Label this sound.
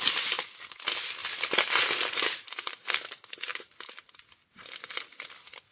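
plastic bag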